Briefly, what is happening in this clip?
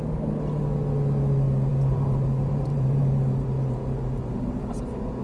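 Ferrari 458 Italia's 4.5-litre V8 heard from inside the cabin, pulling away and accelerating gently at moderate revs.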